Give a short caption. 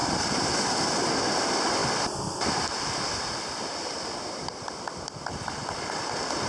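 Sea surf breaking and washing up the beach, swelling and easing in waves.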